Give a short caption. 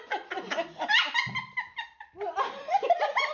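Several women laughing together in quick, overlapping bursts of giggles and chuckles.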